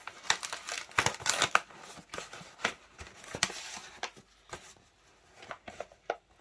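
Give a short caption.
Kraft-paper mailer being crinkled and torn open by hand.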